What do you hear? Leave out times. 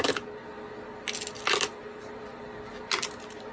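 Light clicks and taps of small items being handled and set down in a small box.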